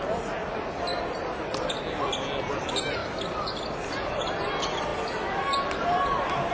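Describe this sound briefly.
Basketball game in an arena: a ball bouncing on the court under a steady crowd murmur.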